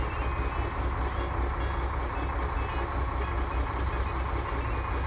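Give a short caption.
Boat's engine running steadily: a loud low drone with a thin steady whine above it.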